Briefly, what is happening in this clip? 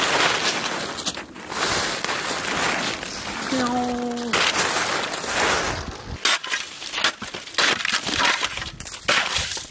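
A white plastic tarp crinkling and crackling as it is pulled off and bunched up, in irregular fits and starts.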